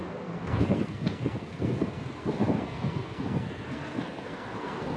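Wind buffeting an action camera's microphone while cycling along a street: an uneven low rumble that comes in gusts.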